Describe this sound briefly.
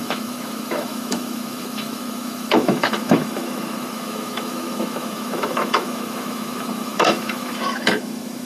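Turntable tonearm mechanism clicking and knocking as the arm lifts off the record and swings away.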